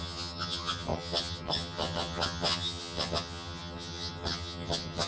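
Dry-erase marker writing on a whiteboard: a string of faint, irregular taps and short scratches as the strokes are made.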